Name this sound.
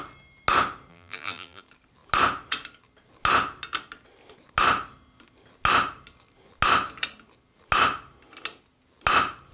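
hammer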